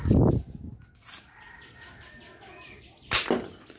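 Plastic toy pump-action gun being handled: a short loud rush of sound near the start, then two sharp clicks in quick succession about a second before the end.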